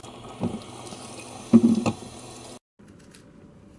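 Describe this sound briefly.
Kitchen tap running steadily over apples being washed in a stainless steel sink, with a few sharp knocks along the way.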